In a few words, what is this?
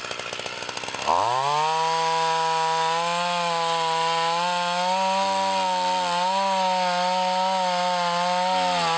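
chainsaw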